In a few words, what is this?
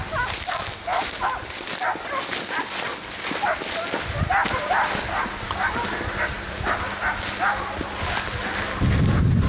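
dog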